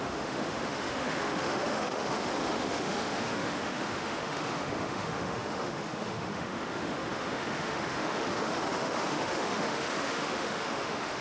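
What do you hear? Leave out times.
Ocean surf, waves breaking and washing in: a continuous rush of water that rises and falls in four swells.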